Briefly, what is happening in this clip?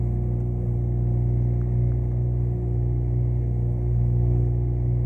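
Small motorboat's engine running steadily at an even cruising speed, a constant low drone.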